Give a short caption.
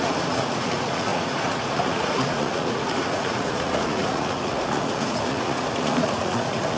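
Model trains rolling past on a layout: the steady whirr of the small electric locomotive motors with the fast clicking of metal wheels over the track joints.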